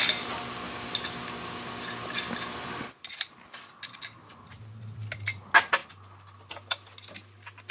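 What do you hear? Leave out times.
Steel mounting bracket, bolts and nuts clinking and knocking together as they are handled and bolted up by hand: irregular sharp metallic clicks, some in quick clusters.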